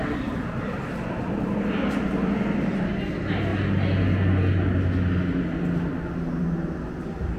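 A low rumbling drone from a museum display's audio-visual soundtrack. It swells to its loudest with a deep steady hum in the middle, and faint voices sound under it.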